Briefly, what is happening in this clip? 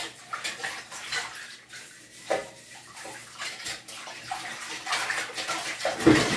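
Dishes and a pot being washed under a running tap at a kitchen sink.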